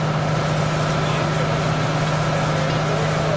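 An engine running steadily at a constant speed, an even, unbroken drone.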